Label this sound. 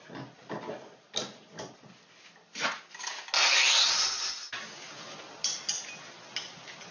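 angle grinder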